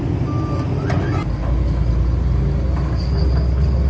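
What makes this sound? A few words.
reversing alarm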